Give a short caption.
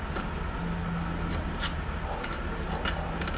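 Scattered light metallic clinks and taps of hand tools working at the bolted base of a sliding-gate motor.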